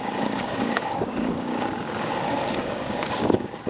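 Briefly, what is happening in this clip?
Dirt bike engine running with the throttle rising and easing off as it rides singletrack.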